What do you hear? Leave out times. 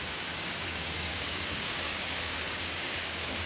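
Hail falling steadily, a dense hiss of hailstones striking the roof shingles and the ground.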